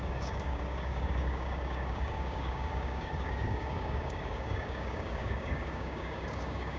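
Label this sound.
truck engine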